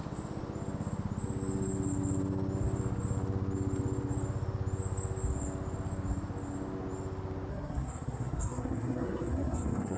Howwell Wood, Hemsworth, UK - Helicopter flies over wood
In the wood one evening before sunset for Foley purposes, gathering some bird sounds which were drowned out by a passing helicopter.
Recorded with Zoom H1